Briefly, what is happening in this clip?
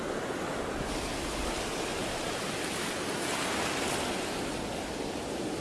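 Sea waves washing steadily, with wind rumbling on the microphone.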